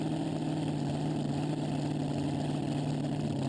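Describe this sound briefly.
Supercharged V8 of a front-engine dragster, heard from the cockpit, idling with short throttle blips.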